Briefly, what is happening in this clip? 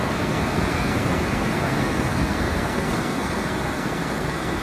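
Ocean surf breaking on a sandy beach, a steady wash of noise.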